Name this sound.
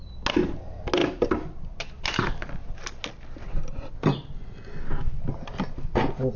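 steel bar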